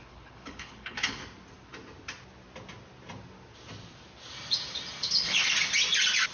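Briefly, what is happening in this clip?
Scattered clicks and knocks of metal hardware being handled.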